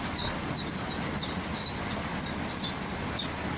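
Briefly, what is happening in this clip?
Onion harvesting machinery running steadily.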